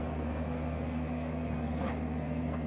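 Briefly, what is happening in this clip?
Caterpillar 312 hydraulic excavator's diesel engine running steadily as the machine digs.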